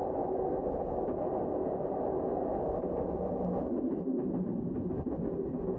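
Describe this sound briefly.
Running noise heard inside a JR E231-0 series commuter train's motor car: a steady rumble of wheels on the rails with a faint hum from the traction equipment.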